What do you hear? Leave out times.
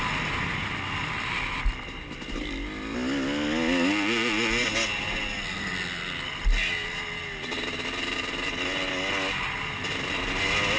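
Motocross dirt bike engine heard from on the bike, revving up and dropping back again and again through corners and jumps, under heavy wind noise. A few sharp thumps stand out.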